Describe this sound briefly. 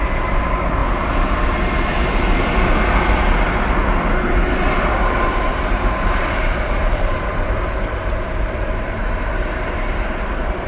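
Boeing 737 jet engines at takeoff thrust during the takeoff roll, a steady jet roar with a whining tone over a deep rumble.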